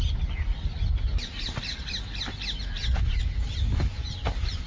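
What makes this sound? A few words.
bird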